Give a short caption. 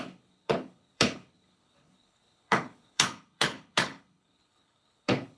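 Hammer blows on a wooden chair's crest rail, driving it down onto the tops of the spindles and posts.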